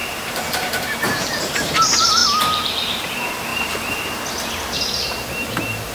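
Wild birds calling in woodland: a short high chirp repeated at a steady pace throughout, with a brief wavering call and some higher twittering about two seconds in.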